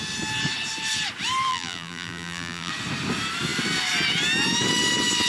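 Electric ducted fans of an FV-31 Cypher VTOL RC jet whining in flight. The pitch falls and rises with the throttle, with a quick rise and fall about one and a half seconds in, then climbs and gets louder from about two thirds of the way through.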